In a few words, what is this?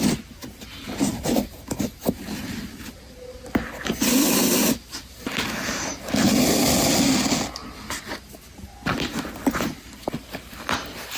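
shoelace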